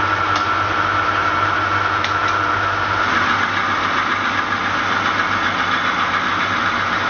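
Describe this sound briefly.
Metal lathe running steadily while turning a cast leaded gunmetal workpiece, its motor and gearing giving a constant hum with a high whine.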